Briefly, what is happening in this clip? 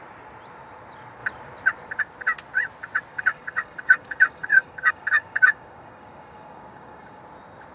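Wild turkey calling.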